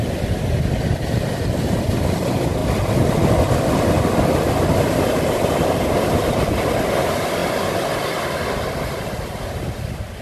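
Ocean surf washing up the beach with wind buffeting the microphone, a steady rushing noise that swells in the middle and fades near the end.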